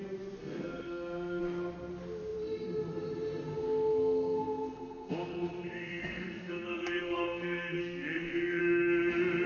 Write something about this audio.
A Sunday in an orthodox church in the south of Russia. Singing, praying, noise
ambience, church, prayer